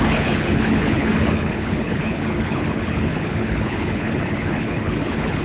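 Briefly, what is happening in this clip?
Sawmill machinery running.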